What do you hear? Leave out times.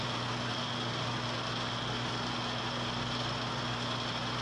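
Film projector running: a steady mechanical whir over a low electrical hum.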